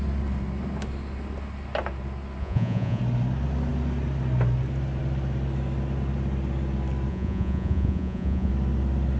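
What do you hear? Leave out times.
Kubota KX121-3 mini excavator's diesel engine running steadily under load while loading logs.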